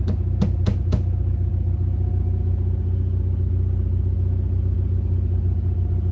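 Onan generator in a GMC motorhome running steadily at constant speed under load, a low even drone. A few sharp taps come in the first second or so.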